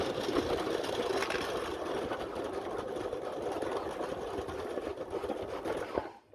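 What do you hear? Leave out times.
Large-scale Bachmann model train rolling along plastic track, its wheels and motor making a steady clattering run with fine clicking, heard close up from a camera riding on one of the cars.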